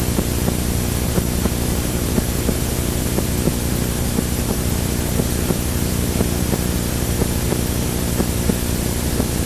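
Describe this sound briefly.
Steady electrical hum with a layer of hiss and faint scattered ticks, unchanging throughout. No sound of the game itself is heard.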